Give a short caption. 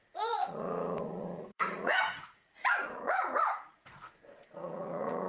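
Bichon Frise barking repeatedly, short sharp barks mixed with longer growling barks. It is alarm barking at its own reflection in a mirror, which it takes for a strange dog.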